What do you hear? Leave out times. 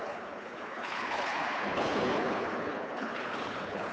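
Ice hockey play on an indoor rink: skate blades scraping the ice and sticks and puck clacking.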